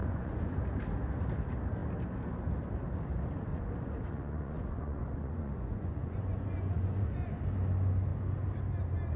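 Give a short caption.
Steady street traffic noise.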